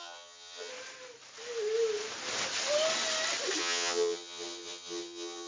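Loose wrapped candies poured out of a plastic bag onto a heap of candy, a crinkling, rattling rush that builds about two seconds in and eases off after about four and a half seconds. A wordless voice hums and moans at times over it.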